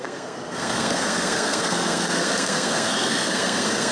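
Steady rushing background noise of an outdoor crowd scene, with no clear single source, stepping up louder about a second in.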